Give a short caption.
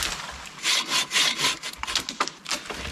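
Hand pruning saw cutting through the limb of a fallen tree in repeated back-and-forth strokes, with two short pauses.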